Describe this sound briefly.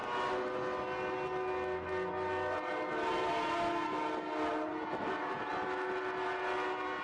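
Semi trucks sounding their air horns as they pass, long loud chord-like blasts one after another.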